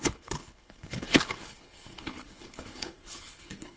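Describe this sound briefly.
Cardboard shipping box being opened by hand: packing tape tearing and cardboard flaps rustling and scraping.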